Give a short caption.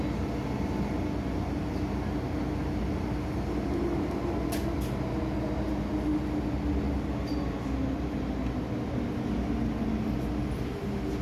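Running noise heard inside the carriage of an MTR M-Train electric multiple unit moving through a station: a steady rumble of wheels and motors with a low wavering hum.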